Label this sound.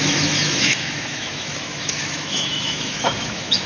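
chicken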